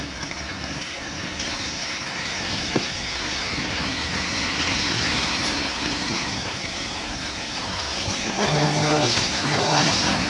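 Stiff, new fabric storage bag rustling and crinkling as a hard plastic sheet is worked into its top sleeve by hand. The rustling is steady and grows a little louder near the end.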